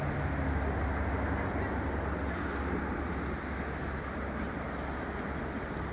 Sloneczne lake, Szczecin, Poland
Sloneczne lake in the night.